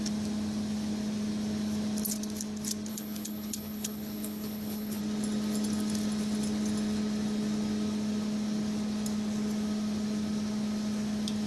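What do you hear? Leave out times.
Small metal parts clinking and rattling as a fuel pump hanger and its wiring are handled.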